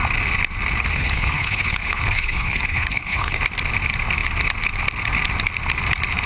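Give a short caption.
Steady rush of wind over a camera mounted on the outside of a moving car low beside the wheel, mixed with tyre and road noise.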